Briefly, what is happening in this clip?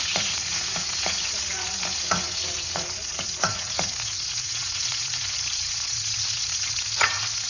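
Chopped garlic sizzling in hot oil in a metal wok, the oil spitting from what seems to be water left in the pan. A metal spoon clinks against the wok several times as the garlic is stirred.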